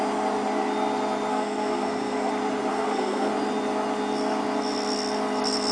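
PPU2 universal cutter grinder running with a steady motor hum. About four and a half seconds in, a high, thin ringing whine joins and grows louder as the grinding wheel begins to touch the milling cutter.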